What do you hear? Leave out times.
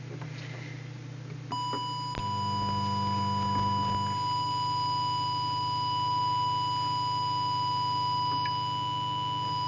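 Steady 1 kHz test tone from an audio oscillator, used to modulate the CB transmitter while its audio deviation is set.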